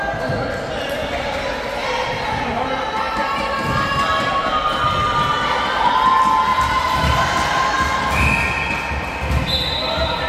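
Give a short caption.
Volleyball rally in an echoing sports hall: the ball knocked about by hands and hitting the floor, players calling out, and a couple of short high squeaks.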